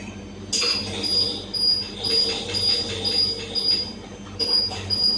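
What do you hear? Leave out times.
Electric drive motors and gearing of a laboratory scale boom crane running as the boom slews and luffs.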